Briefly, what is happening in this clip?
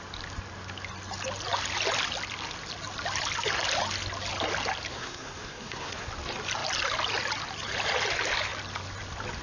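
Soft ocean waves lapping and trickling among seaweed-covered shoreline rocks.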